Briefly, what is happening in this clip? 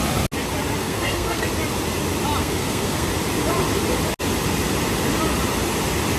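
Steady rush of a small waterfall pouring into a pool, with faint shouts and voices of people in the water.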